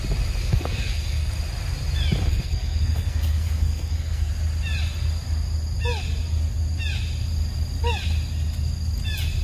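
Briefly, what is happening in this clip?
Outdoor animal ambience.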